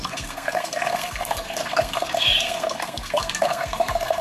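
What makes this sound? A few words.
water faucet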